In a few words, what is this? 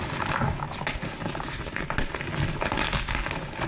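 gym chalk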